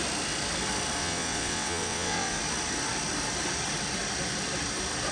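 Steady machinery noise from a running wiped-film short-path distillation system, its pumps and motors running continuously at an even level.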